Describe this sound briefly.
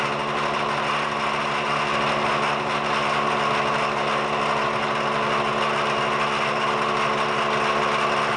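Vertical milling machine cutting along the welded corner of a metal part to chamfer it: a loud, steady cutting noise with ringing tones from the cutter.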